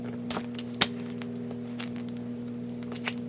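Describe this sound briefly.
A K-pop album's plastic wrapping being torn open and handled.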